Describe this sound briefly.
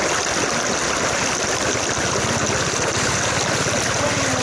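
Knee-deep floodwater sloshing steadily as people wade through it, pushing a motorcycle.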